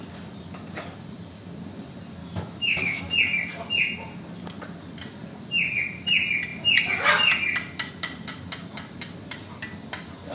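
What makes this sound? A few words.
bowl and utensil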